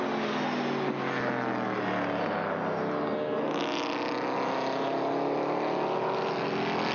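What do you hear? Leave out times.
BMW M3 E92 race cars' V8 engines at racing speed, two cars close together. Their revs rise and fall over and over as the engine notes overlap.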